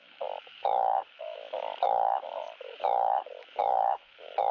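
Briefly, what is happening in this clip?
Blunt-headed burrowing frogs (Glyphoglossus molossus) giving their mating call.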